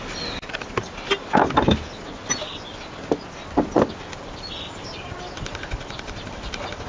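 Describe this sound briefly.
Socket wrench and metal parts clinking and knocking as the intake manifold bolts of a Renault Logan cylinder head are worked loose. Scattered sharp clicks.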